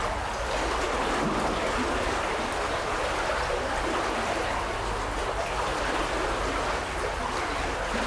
Utena, Lithuania, under the bridge